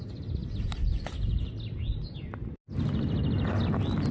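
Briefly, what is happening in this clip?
A songbird singing rapid, high trills with a few short falling notes, over scattered sharp clicks and rustles.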